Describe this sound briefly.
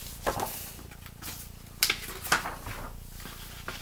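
Light rustles and soft taps of a picture book being handled and its pages turned.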